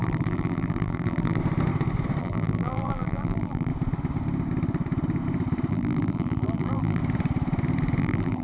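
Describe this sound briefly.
Small single-cylinder go-kart engines running steadily through open header exhausts: a ported 5 hp Briggs & Stratton and a 6 hp Tecumseh.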